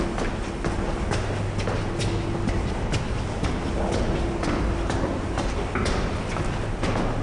Maribor, Kibla
on the way to the roof, in order to mount an antenna for a temporary pirate radio station during kiblix festival
Maribor, Slovenia, 18 November 2011